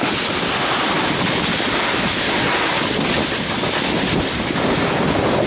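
Wind buffeting the microphone over the steady rushing hiss of a snowboard sliding over slushy spring snow.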